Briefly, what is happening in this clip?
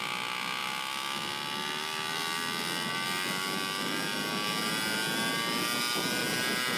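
1985 Honda Spree's two-stroke scooter engine, fitted with a 48 mm big bore kit and an aftermarket expansion pipe and still being broken in, pulls the scooter up to speed under throttle with its note climbing steadily as wind rush on the microphone builds.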